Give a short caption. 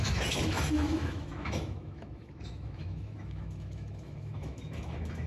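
Freight train of coal hopper cars rolling slowly by: a steady low rumble of wheels on rail, with metallic clanking and rattling of the cars.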